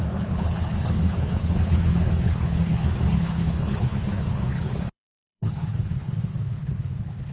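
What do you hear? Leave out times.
A steady low rumble.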